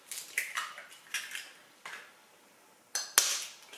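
Knife blade tapping eggshells to crack eggs over a plastic mixing bowl: a series of sharp, irregular clicks, the loudest about three and a half seconds in.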